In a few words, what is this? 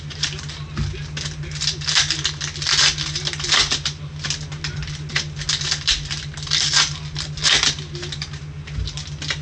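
card pack wrapper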